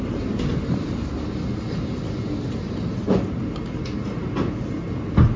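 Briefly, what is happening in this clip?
Steady rumbling noise of a commercial Chinese gas range heating a wok of water under a bamboo steamer, with the steam running.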